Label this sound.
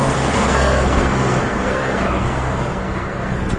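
traffic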